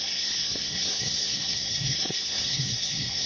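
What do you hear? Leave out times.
Steady, shrill drone of cicadas in the summer bush, unbroken throughout, with soft irregular low rumbles underneath.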